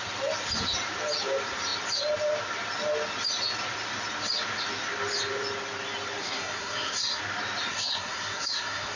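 A small bird chirping over and over: short, high, falling chirps, about one or two a second, faint against a steady background hum. A soft low thump sounds about half a second in.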